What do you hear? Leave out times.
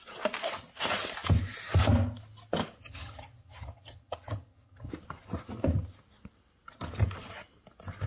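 Handling of a paperboard watch box and printed card: scattered taps, clicks and scrapes of stiff cardboard.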